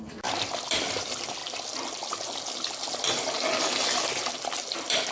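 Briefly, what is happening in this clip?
Thick walnut and pomegranate stew (fesenjan) bubbling in a pot: a steady simmering hiss with frequent small pops as bubbles burst.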